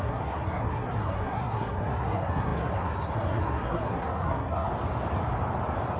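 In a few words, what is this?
outdoor ambience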